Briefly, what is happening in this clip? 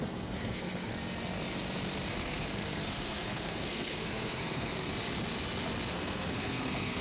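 Small buggy engine running under way.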